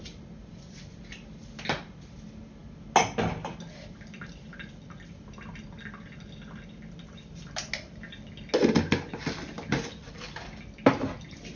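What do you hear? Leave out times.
Spoons clinking and tapping against a small bowl as soy sauce and sugar are measured into it: a string of short, irregular knocks.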